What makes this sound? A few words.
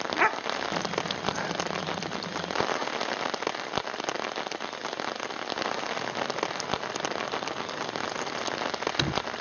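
rain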